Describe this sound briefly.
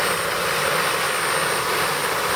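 Radio-controlled scale model helicopter in flight: a steady motor and rotor sound with a high whine, its pitch sliding up and down as the helicopter manoeuvres.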